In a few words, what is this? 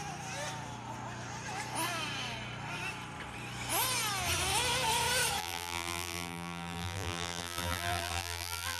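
nitro RC car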